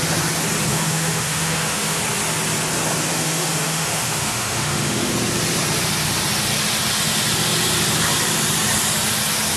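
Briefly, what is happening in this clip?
Automatic rug washing machine running: electric gear motors humming under a steady hiss of water spraying from the rinse nozzles onto the rug.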